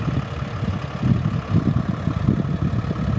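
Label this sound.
truck engine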